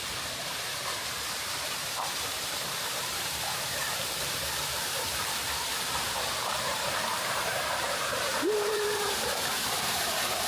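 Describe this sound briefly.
A six-metre waterfall rushing steadily, an even hiss of falling water.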